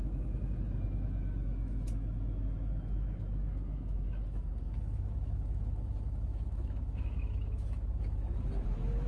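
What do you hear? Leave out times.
1997 Peterbilt 379's diesel engine heard from inside the cab while the driver shifts through a 15-speed manual transmission.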